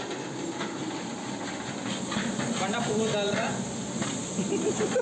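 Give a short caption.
Gas burner hissing steadily under a large metal cooking pot while a long metal ladle stirs the food, scraping and clicking against the pot, with voices in the background.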